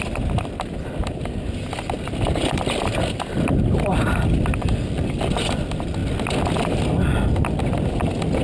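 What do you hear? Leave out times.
Downhill mountain bike descending a rough dry dirt trail: tyres rumbling over dirt, roots and rocks, with constant rattling and knocking from the bike over the bumps and a heavy low rush of air on the camera microphone.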